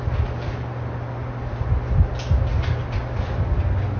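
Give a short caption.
Unattended room noise: a steady low hum with irregular low bumps and a few faint clicks from someone moving about out of sight.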